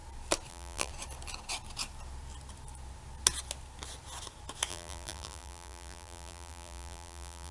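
Small scissors snipping slits into black cardstock: short, crisp snips at irregular intervals, the sharpest about three seconds in.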